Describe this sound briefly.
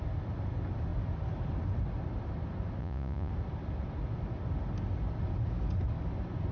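Steady low rumble of a car driving on pavement, tyre and engine noise heard from inside the cabin.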